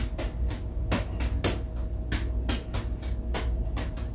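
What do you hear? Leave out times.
Light-up juggling balls landing in the hands as three balls are juggled.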